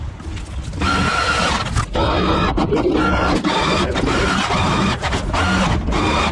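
Electric motor of a powered stair-climbing trolley whining under the load of a vending machine, starting about a second in and dipping briefly about every second and a half as it climbs each step.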